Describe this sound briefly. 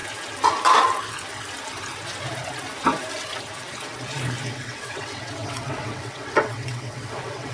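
Kebabs and gravy cooking in a pan make a steady hiss of simmering liquid. Several sharp knocks of a utensil on the pan cut through it.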